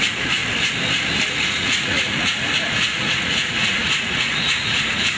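Gourd rattle shaken in a steady rhythm, about four shakes a second, for a Chamacoco dance.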